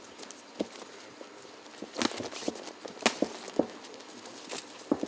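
Boxers' footsteps on the ring canvas: irregular sharp knocks and thuds of feet stepping and stamping, a cluster of them close together in the middle, over a low steady background hum.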